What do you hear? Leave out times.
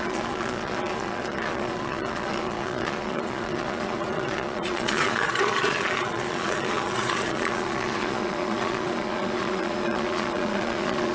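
Vertical slow (masticating) juicer running with a steady motor hum as it crushes carrot and apple pieces.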